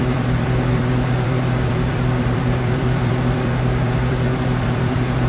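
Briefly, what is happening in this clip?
Steady low hum over a constant hiss, unchanging throughout: room background noise with nothing else standing out.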